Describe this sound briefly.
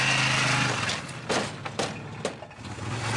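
Motor vehicle engine running as it drives, a steady low hum under loud road and wind noise.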